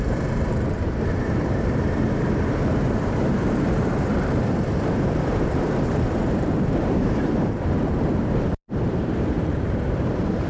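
Royal Enfield Classic 350 under way at road speed: its single-cylinder engine running beneath steady, loud wind rush on the microphone. The sound cuts out for a split second about eight and a half seconds in.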